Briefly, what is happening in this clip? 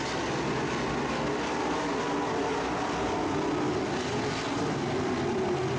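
A pack of dirt-track modified race cars' V8 engines running hard in a heat race, several engine notes overlapping and rising and falling in pitch as the cars drive through the turns and pass by.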